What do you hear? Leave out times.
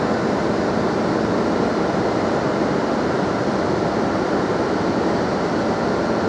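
Madrid Metro Serie 5000 train standing at an underground platform, its onboard equipment running with a steady hum and hiss that holds a few faint constant tones.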